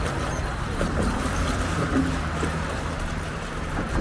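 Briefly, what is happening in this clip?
Steady, noisy street din with a low engine hum, as of vehicles running nearby on the road.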